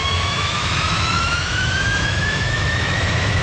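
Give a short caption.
Airbus A330-300's twin jet engines spooling up to take-off thrust.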